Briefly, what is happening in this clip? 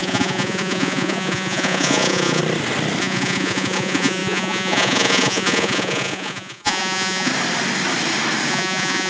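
Several motocross dirt bike engines running and revving hard on the track.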